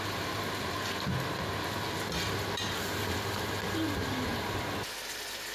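Onion-tomato masala sizzling in a pot as a little water is added, with a slotted spatula stirring and scraping through it and a few sharp clicks of the spatula on the pot. The sizzle drops lower about four and a half seconds in.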